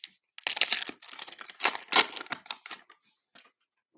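A Mosaic baseball cello pack's plastic wrapper being torn open, crinkling and tearing for about two and a half seconds starting about half a second in, with a few small card-handling ticks after.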